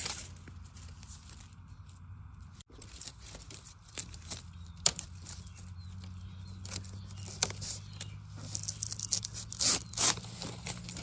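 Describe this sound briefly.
A large knife cutting and prying a young bamboo shoot out at its base among dry leaf litter.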